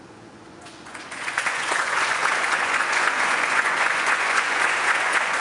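A last held note dies away, then applause begins about half a second in and quickly swells into steady, dense clapping.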